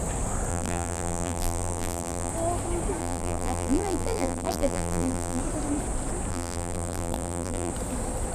Yoyogikamizonochō, Shibuya-ku, Tōkyō-to, Япония - Meiji Shrine Gyoen
The road to the temple
Tōkyō-to, Japan, 28 July 2016